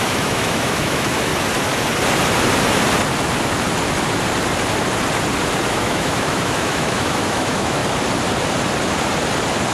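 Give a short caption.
Steady rush of wind on the microphone of a camera mounted under a Cessna 205 as it accelerates along the runway.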